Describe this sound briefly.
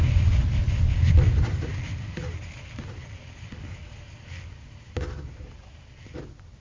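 Abstract sound-design track.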